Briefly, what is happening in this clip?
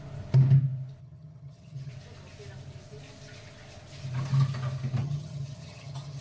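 Kitchen tap water running into a sink while steel utensils are rinsed, with clanks of metal on metal.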